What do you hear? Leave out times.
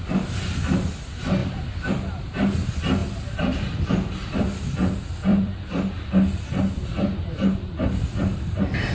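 Steam locomotive working with a regular beat.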